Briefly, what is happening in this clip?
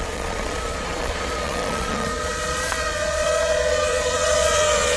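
Quadcopter in flight, its propellers whining with a few steady, slightly wavering tones while it carries a frame of LED lights shaped like a ball.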